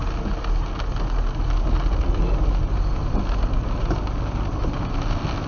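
Car cabin noise while driving: a steady low rumble of engine and tyres on a wet road.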